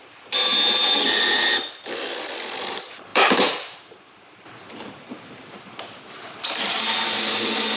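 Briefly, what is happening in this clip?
Cordless drill-driver running in four short bursts with a steady whine, pre-drilling and driving screws into the side of a door frame.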